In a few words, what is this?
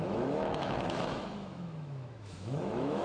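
car exhaust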